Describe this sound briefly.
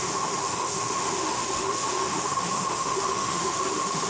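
Gravity-feed spray gun hissing as paint is sprayed onto a truck's cab panels, over a steady mechanical drone from the compressed-air equipment.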